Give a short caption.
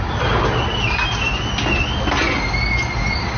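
Small birds chirping faintly.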